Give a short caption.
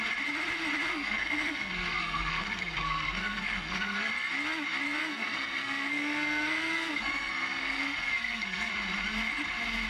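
Suzuki Hayabusa inline-four motorcycle engine of a rallycross crossbuggy, heard from the cockpit at race pace. The revs rise and fall again and again through shifts and lifts.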